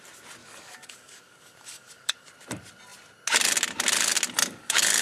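Impact wrench hammering in two bursts of about a second each, about three seconds in, tightening a nut through a socket and long extension. A few light clicks and a knock come before the bursts.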